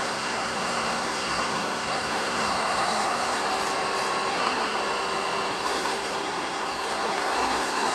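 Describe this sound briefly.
Pressure washer running steadily: its motor and pump hum with a few steady tones under the hiss of the water jet spraying the wooden, wire-mesh cages.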